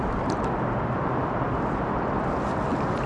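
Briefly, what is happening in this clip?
Steady rush of flowing river water, with a faint low hum underneath and a few faint, short high chirps.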